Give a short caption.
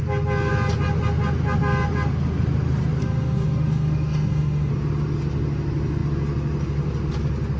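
International ProStar truck's Cummins ISX diesel engine running steadily under way, a deep constant drone.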